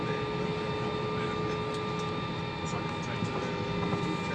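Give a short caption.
Cabin noise of an Airbus A320-family airliner taxiing, heard from inside the cabin: the jet engines hum steadily at taxi power with several steady whining tones, one of which slowly falls in pitch.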